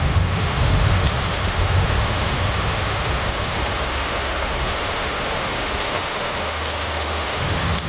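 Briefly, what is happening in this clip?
Steady rain falling on a street and wet road, an even hiss.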